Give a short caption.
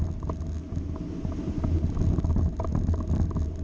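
Mountain bike ridden over a rough gravel and dirt track, heard through a camera mounted on the bike: a steady, loud rumble and rattle of tyres and frame on the stony ground.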